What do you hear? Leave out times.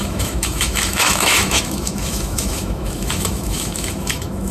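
A small white mailer envelope being torn and unwrapped by hand: short bursts of crinkling and tearing several times over, with quiet handling between.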